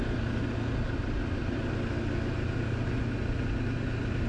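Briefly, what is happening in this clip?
Moto Morini X-Cape 650's parallel-twin engine running at a steady cruise on a twisty road, heard from on the bike over a steady rush of road noise.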